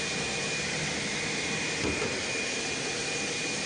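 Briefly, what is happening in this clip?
Steady running noise of a plastic EVA spiral hose extrusion line: motors and blowers humming, with a thin, steady high-pitched whine over the drone.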